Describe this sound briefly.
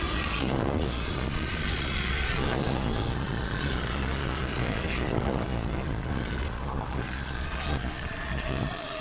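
Surron Ultra Bee electric dirt bike being ridden over a dirt track: the electric motor's whine rises and falls in pitch with the throttle, over a heavy, steady low rumble from the ride.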